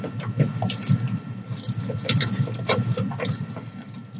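Close-up mouth sounds of eating cheesy noodles: wet chewing and sucking in of noodle strands, with irregular short smacks and clicks over a steady low hum.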